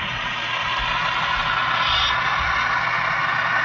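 Model Canadian National ES44 locomotive and freight cars running along the layout's track: a steady rattling hum of wheels on rail and motor, growing louder as the train approaches and briefly louder about two seconds in.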